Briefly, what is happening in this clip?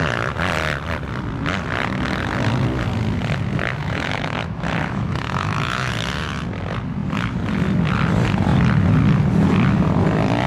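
Several motocross bikes' engines racing on a dirt track, revving up and down as the riders work the throttle, the pitch rising and falling repeatedly.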